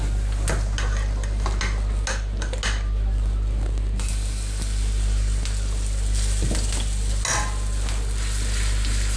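Grated courgette and egg batter frying in hot oil in a nonstick frying pan: a few light clicks, then a steady sizzle that fills in about three and a half seconds in as the batter goes into the pan and is spread with a wooden spatula. One sharp knock of a utensil on the pan comes a bit past halfway, over a steady low hum.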